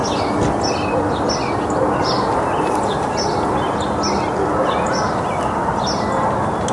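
Birds chirping, short high calls repeating about two or three times a second, over a steady low background hum.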